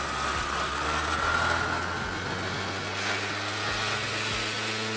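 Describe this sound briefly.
Honda Activa 5G scooter's single-cylinder petrol engine running as the throttle is worked through a newly fitted accelerator cable, which is being tested.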